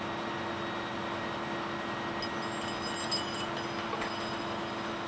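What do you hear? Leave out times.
Steady engine-room machinery drone with a held hum.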